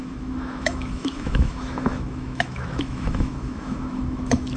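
Carp boilies thrown by hand landing in the lake: a handful of small, sharp plops scattered irregularly on the water, over a faint steady hum.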